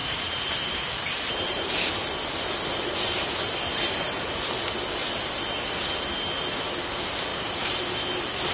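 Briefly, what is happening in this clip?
Steady high-pitched chorus of forest insects.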